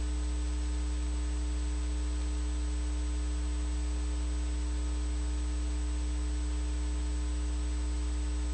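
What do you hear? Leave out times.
Steady low mains hum with faint hiss and a thin high whine; no other sound.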